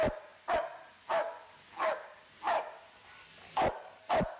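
American bulldog barking: seven loud single barks about half a second apart, with a short pause before the last two.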